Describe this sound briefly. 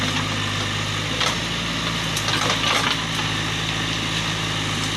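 Case 580K backhoe's diesel engine running steadily while the backhoe arm works, with scattered sharp cracks and knocks as the bucket snaps branches and pushes through brush.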